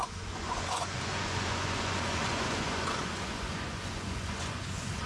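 Portable gas canister camping stove burner running with a steady hiss, with a few light clicks about half a second and half a second in.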